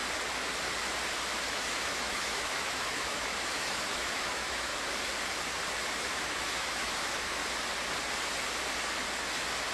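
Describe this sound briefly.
Waterfall pouring steadily into a pool, an even rush of falling water.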